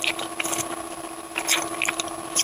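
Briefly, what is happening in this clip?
Close-up mouth sounds of someone eating Maggi instant noodles: short wet chewing smacks and clicks at irregular intervals, over a steady faint hum.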